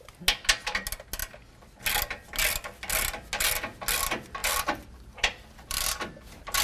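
Socket ratchet wrench clicking in repeated strokes, about two a second, as it tightens a nut and lock washer down on a frame bolt; a few scattered clicks come first, then the steady ratcheting starts about two seconds in.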